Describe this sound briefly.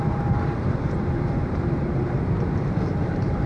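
Airliner cabin during boarding.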